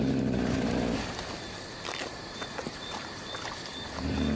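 Puma growling over a guanaco carcass: two low, rumbling growls, each about a second and a half long, one at the start and one near the end. Scattered sharp clicks of chewing on the carcass come between them.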